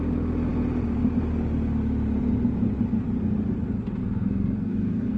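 BMW R1250 motorcycle's boxer-twin engine running steadily at low road speed, heard from on board the bike. Its low rumble eases off about halfway through.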